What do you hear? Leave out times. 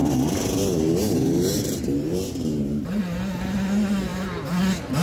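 Enduro dirt bike engines revving hard under load on a steep dirt hill climb, the pitch rising and falling again and again as the throttle is worked.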